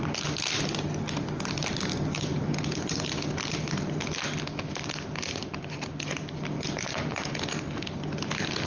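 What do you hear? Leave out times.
Plastic film wrapper of an air-freshener pouch being torn open and handled: irregular crinkling and crackling throughout.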